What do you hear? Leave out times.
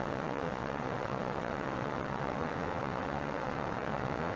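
Rushing white water of a rocky mountain stream, a steady roar of rapids pouring between boulders.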